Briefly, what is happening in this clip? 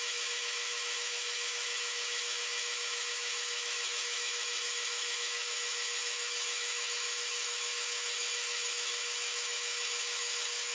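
Metal-turning lathe running under cut, its tool turning down a 3/4-inch bar.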